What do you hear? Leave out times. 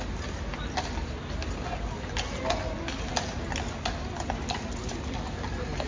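Several horses' hooves clip-clopping at a walk, an irregular patter of hoof strikes.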